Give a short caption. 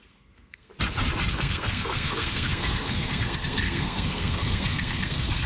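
Metal tools and brake parts clinking and knocking now and then, a few strikes ringing briefly.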